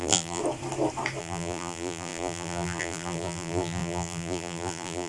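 A metal spoon stirring hot milk in a pan while custard mixture is poured in: faint, quick sloshing and scraping strokes, a few a second. A steady low hum runs underneath.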